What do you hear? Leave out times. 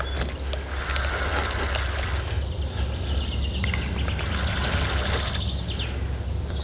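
Outdoor ambience at a lakeside: birds chirping and singing over a steady low hum.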